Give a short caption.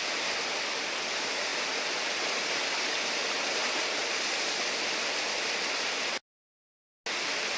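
Whitewater rushing steadily through a river hole, a dense even roar of churning water.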